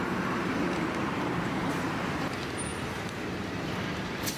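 Road traffic noise: a motor vehicle's engine running close by, a steady low sound.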